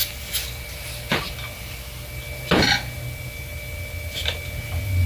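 Handling and cutting of cold process soap bars: a few light clicks and one sharper knock about three seconds in.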